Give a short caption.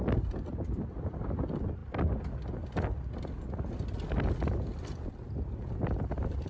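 Wind buffeting the microphone over the low rumble of a safari 4x4 driving on a rough dirt track, with irregular knocks and rattles as it bumps along, heard from its open roof hatch.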